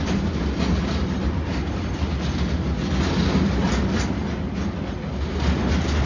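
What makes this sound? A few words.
freight train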